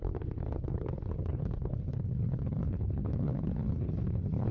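Falcon 9 first stage's rocket engine firing its landing burn: a loud, steady low rumble with crackling throughout.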